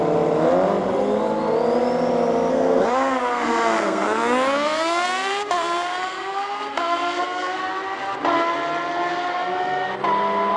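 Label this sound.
motorcycle engine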